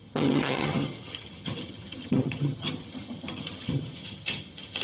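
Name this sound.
rubber mallet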